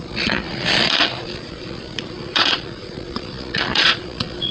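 Plastic LEGO battle droid minifigure parts clicking and clattering as they are pulled apart and set down, about half a dozen short clicks scattered through.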